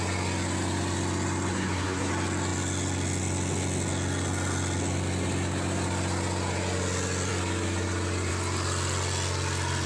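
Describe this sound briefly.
A boat engine running at a steady pitch as the boat cruises, with the rush of water and wind along the hull.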